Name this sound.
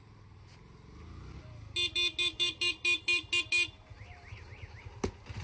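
vehicle horn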